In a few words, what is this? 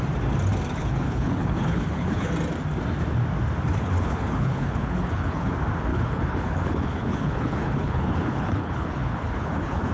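train horn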